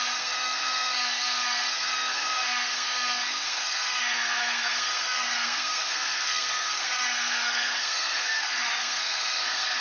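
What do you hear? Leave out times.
Oscillating cast saw running with a steady, high-pitched whine as it cuts through a fiberglass cast.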